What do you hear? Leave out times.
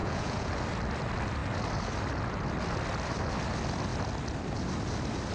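Steady wind rush and engine drone of a KTM 390 Adventure's single-cylinder engine cruising at highway speed, about 115 km/h, with wind buffeting the microphone.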